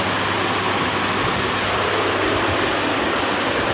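Steady room noise: an even, fan-like hiss with a low hum underneath, unchanging throughout.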